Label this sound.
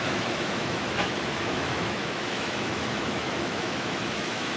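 wind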